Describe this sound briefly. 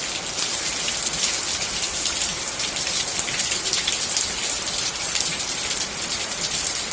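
Steady monsoon-season rain falling on trees, foliage and wet gravel: an even hiss thick with small drop ticks.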